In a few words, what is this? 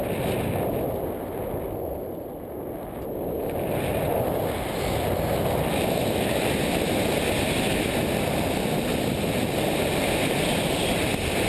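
wind noise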